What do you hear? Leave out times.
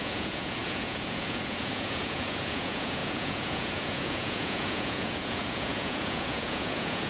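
Trümmelbach Falls, a glacial-meltwater waterfall, rushing steadily through an enclosed rock gorge inside the mountain.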